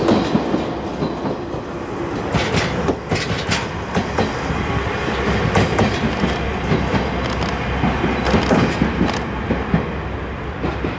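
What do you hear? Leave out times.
A diesel locomotive moving a KiHa 47 diesel railcar passes close by at moderate speed.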